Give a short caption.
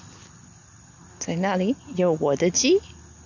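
A person speaking slowly in short phrases with pauses, over a continuous high-pitched insect trill, as of crickets.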